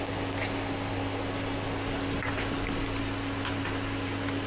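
Light clicks and taps of 3D-printed plastic buffer plates and a screwdriver being handled, one sharper click about two and a half seconds in, over a steady low hum.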